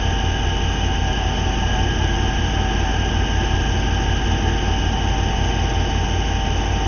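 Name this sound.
metal lathe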